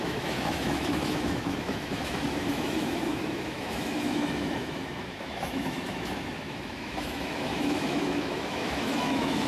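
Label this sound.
train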